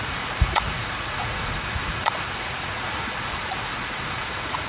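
Three sharp computer mouse clicks, about a second and a half apart, the second the loudest.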